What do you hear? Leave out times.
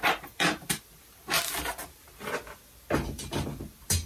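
Plastic storage drawer being handled: a scattering of light knocks and rustles of plastic.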